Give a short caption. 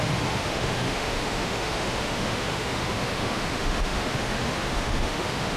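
Steady rush of creek water, an even hiss with no pauses.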